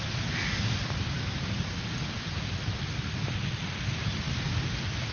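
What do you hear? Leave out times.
Strong wind rushing through trees and bushes, a steady hiss of blown leaves with a low rumble of wind on the microphone.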